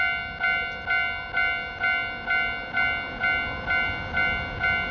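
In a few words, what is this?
crossing bell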